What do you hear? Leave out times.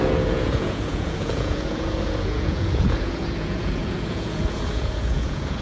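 Distant dirt-bike engines revving.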